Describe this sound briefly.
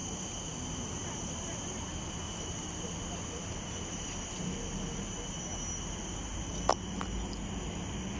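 Steady insect chorus of several constant high-pitched trills over faint background noise.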